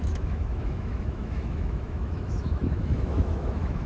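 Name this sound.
car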